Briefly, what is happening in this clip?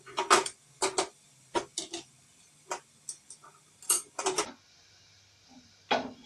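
Wooden spoon knocking and scraping against an aluminium pot while stirring onions frying in it.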